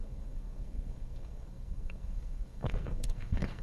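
A very quiet pause with a faint low hum and a few soft mouth clicks, growing a little busier about three seconds in.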